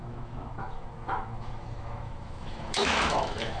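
A Prime Inline 3 compound bow is shot once about three seconds in: a single sharp snap as the string is released and the arrow flies, after a few seconds held at full draw.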